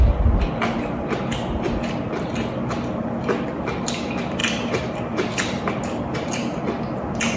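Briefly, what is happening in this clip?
A person eating with his bare hands, with quiet chewing, mouth clicks and small scattered clicks of fingers working food on a stone plate.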